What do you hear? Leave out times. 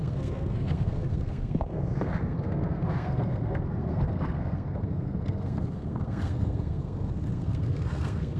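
Wind buffeting the microphone and sea noise aboard a small fishing boat: a steady low rumble with scattered splashes and knocks.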